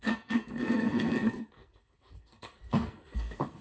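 Slurping a drink through a straw from a nearly empty plastic cup: a rough sucking gurgle lasting about a second and a half, followed near the end by a few short, softer sounds.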